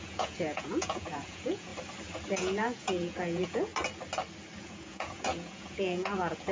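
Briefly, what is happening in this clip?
Sliced onions frying in a kadai while a spatula stirs them: a steady sizzle under repeated short scrapes of the spatula along the pan, with scattered clicks where it knocks the metal.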